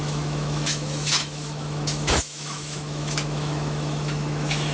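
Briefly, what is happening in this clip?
Kitchen-towel roll packing machine running: a steady motor hum with repeated short hisses of compressed air and sharp clacks from its pneumatic cylinders.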